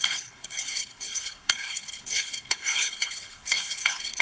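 A spatula stirring dry chana dal in a nonstick pan while it roasts with no oil: a run of irregular, sharp scraping strokes of the spatula on the pan, with the dal shifting about.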